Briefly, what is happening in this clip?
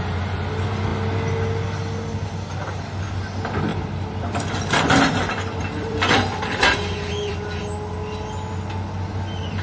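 Hitachi hydraulic crawler excavator's diesel engine running steadily under load while it digs.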